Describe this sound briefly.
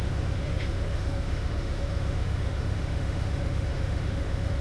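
Steady low rumble with a constant mid-pitched hum, from shop background noise; the engine itself is not running.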